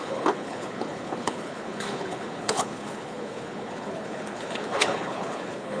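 Steady motorcycle assembly-hall background noise with a few sharp clicks and knocks, the loudest about five seconds in.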